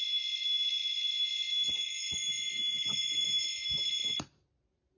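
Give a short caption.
Capsule-toy replica of a Nohmi Bosai fire alarm call point sounding its fire alarm.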